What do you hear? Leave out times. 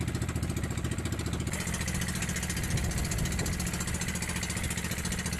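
Outrigger fishing boat's engine running steadily under way, a fast even chugging.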